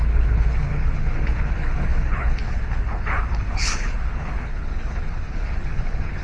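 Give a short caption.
Bus diesel engine running steadily at low speed, heard inside the driver's cab as a deep rumble.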